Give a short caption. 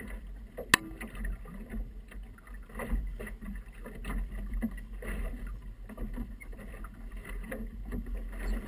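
Small motorboat's hull knocked and slapped by choppy waves.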